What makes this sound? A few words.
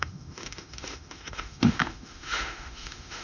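power drill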